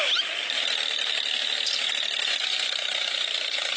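Small geared motor of a homemade toy tractor running, a steady whirring rattle with a high whine that sets in about half a second in.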